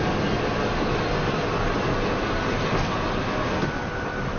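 Amusement-park ride train running slowly past the station platform: a steady, even mechanical running noise from the train.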